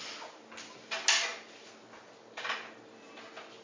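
A wooden spindle-back chair being shifted and turned on the floor: a few short scuffs and knocks, the loudest a little over a second in and another near three seconds.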